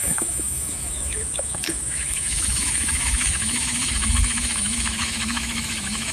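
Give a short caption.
Handling noise of a Shimano Curado baitcasting reel and rod.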